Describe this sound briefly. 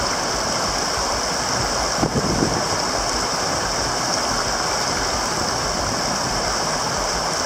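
Whitewater rapids rushing steadily: an even, continuous wash of water noise.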